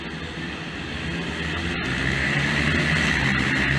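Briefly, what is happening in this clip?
A pack of small racing motorcycles accelerating hard past at high revs, many engines running at once.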